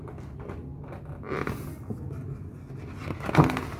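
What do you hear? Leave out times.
A picture book's paper pages being handled and moved, giving a few soft rustles and short taps in a quiet small room.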